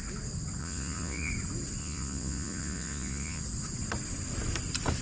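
Steady high-pitched drone of an insect chorus over a low rumble, with a few sharp clicks near the end.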